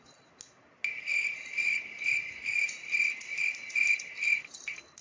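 Cricket chirping: a high, steady trill pulsing about twice a second, which starts about a second in and stops abruptly before the end.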